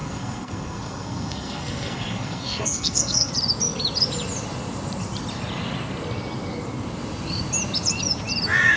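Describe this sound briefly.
Wild birds outdoors.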